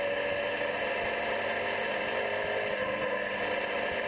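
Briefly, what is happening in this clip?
A sport motorcycle's engine heard from an onboard camera at track speed, its pitch climbing and dropping as the rider accelerates, shifts and rolls off through the corners, over constant wind rush.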